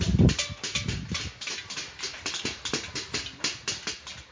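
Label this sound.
metal plate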